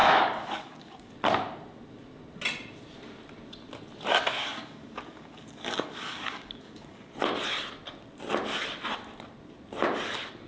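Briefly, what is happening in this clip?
Knife cutting raw meat on a wooden board.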